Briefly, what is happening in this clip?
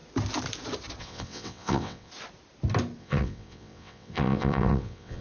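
Handling noise: a string of irregular thumps and knocks as things are moved and handled near the phone.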